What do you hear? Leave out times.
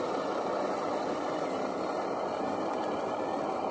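A 1/14-scale radio-controlled Mercedes 2638 log truck running steadily as it drives under load, a continuous motor-and-gear drive noise with a wavering high whine.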